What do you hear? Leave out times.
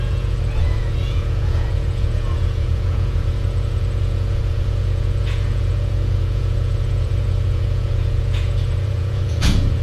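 Steady low hum of room machinery or electrical noise, with a few faint knocks.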